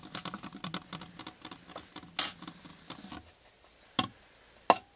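A glass stirring rod scraping orange lead tetraoxide powder across the bottom of a steel pot as it is heated on a hot plate: a rasping scrape full of small ticks, stirred to keep the heating even. The scraping stops about three and a half seconds in, and two sharp knocks follow near the end.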